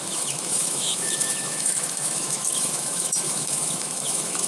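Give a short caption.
American goldfinches feeding at tube feeders: short scattered chirps and wing flutters, mixed with many sharp little clicks and a few louder knocks.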